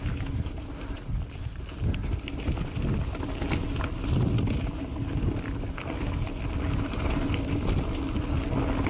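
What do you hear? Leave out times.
Mountain bike riding on dirt singletrack: wind rushing over the microphone over the rumble of tyres on the trail, with frequent short knocks and rattles from the bike over bumps.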